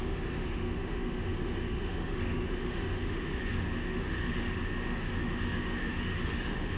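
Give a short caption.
Steady drone of a ship's engines and machinery heard on deck, a constant low rumble with a steady hum that doesn't change.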